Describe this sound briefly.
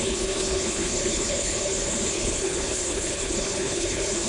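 Kitchen faucet running steadily into a stainless-steel sink, the stream splashing over dishes held under it as they are hand-washed.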